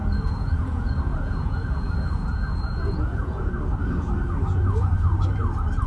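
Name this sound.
siren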